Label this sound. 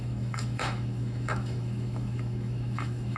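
screwdriver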